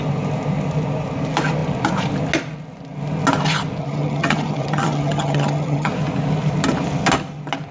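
A metal spoon scraping and clicking against an aluminium frying pan as shrimps are stirred, over a light sizzle and a steady low hum, pausing briefly twice.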